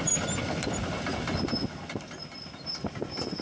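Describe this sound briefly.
2006 Volvo EC240BL C excavator travelling on its steel triple-grouser tracks: the track chains clank and rattle, with high squeals, over the steady run of its turbo diesel engine.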